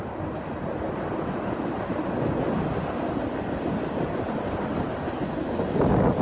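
Freight train cars rolling along the track, a steady rumble and rattle that swells briefly louder near the end.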